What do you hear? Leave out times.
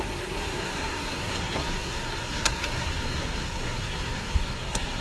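Low steady rumble with a few light clicks.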